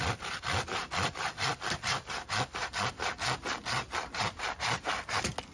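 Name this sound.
hand saw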